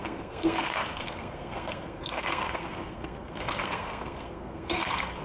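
Romaine lettuce leaves being tossed with metal tongs in a glass bowl: faint rustling and crunching, with a sharp click about four and a half seconds in.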